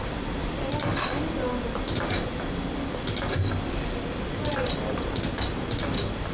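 About ten faint, irregular clicks as betting chips are placed in an online live blackjack game, from mouse clicks or the game's chip-placing sound.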